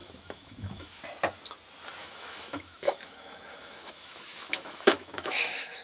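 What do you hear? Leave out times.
Scattered small clicks and knocks as a hunter handles a scoped rifle at a box blind's window, over a steady high hum.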